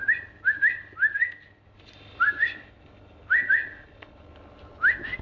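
A person whistling to call a puppy: short rising whistled notes in pairs, repeated about six times with gaps between.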